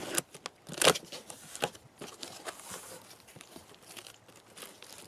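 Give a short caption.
Cardboard box being torn open by hand: packing tape ripping and flaps rustling and scraping, in a run of short, uneven tears.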